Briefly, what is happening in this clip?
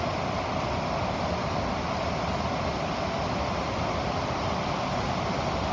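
SMRT CT251 metro train running between stations, heard inside the passenger cabin: a steady, dense rumble of wheels on rail and traction motors.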